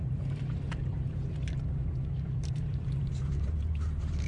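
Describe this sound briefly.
Small fishing boat's engine and net hauler running with a steady low drone.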